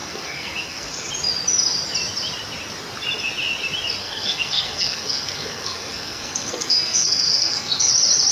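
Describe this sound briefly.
Small birds singing in repeated high chirping phrases over the steady rush of a flowing creek.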